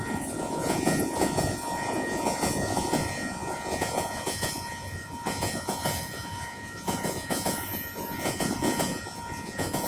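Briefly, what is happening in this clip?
Freight train wagons rolling past, wheels clattering and knocking over the rail with brief high-pitched wheel squeals.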